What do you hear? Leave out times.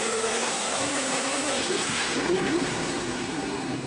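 632-cubic-inch twin-turbo big-block Chevy engine making a full-throttle dyno pull.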